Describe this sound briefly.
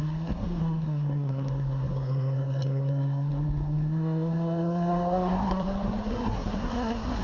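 Car engine heard from inside the cabin, its note climbing under acceleration and falling away off the throttle.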